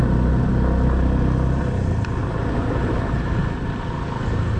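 Motorcycle engine running while riding over rough unpaved ground, its note shifting and climbing near the end.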